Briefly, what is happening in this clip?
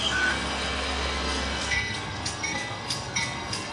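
Metra commuter train passing through the station, sounding its horn in three short blasts.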